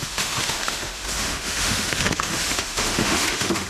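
Rubbish being rummaged through by hand in a dumpster: irregular rustling, crackling and light knocks.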